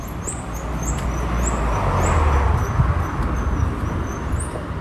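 A vehicle passing on the street, its noise swelling to a peak about halfway through and then fading, while small birds chirp repeatedly in short high rising notes.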